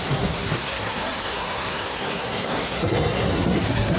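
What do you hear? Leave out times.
Rain falling steadily.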